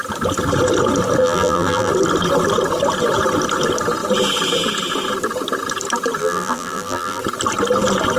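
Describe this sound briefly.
Scuba diver breathing through a regulator, heard underwater.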